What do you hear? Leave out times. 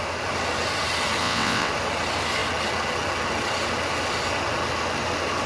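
Electric wood lathe running while a hand-held turning chisel cuts a spinning wooden baluster blank: a steady motor hum under a continuous scraping hiss of wood being shaved.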